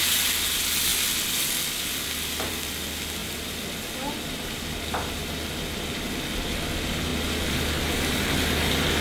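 Rice frying in oil in a pan over a gas burner, sizzling and bubbling steadily now that the blended sauce and water have been added, with a spoon stirring. A steady low hum runs underneath, and there are two light clicks in the middle.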